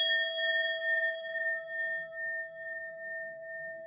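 A single bell-like chime struck once, then ringing out in several clear tones that fade slowly with a gentle wavering.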